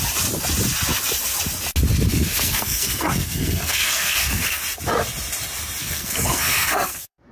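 Garden hose spray nozzle hissing while a dog bites and snaps at the water jet, with the dog's noises over the spray. The sound cuts off suddenly near the end.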